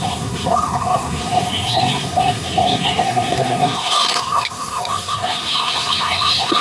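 Birds chirping in quick, repeated short notes, turning into a fast even series after a sharp click about four seconds in.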